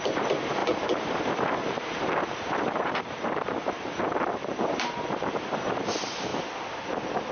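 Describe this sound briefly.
Diesel semi trucks idling in a steady din.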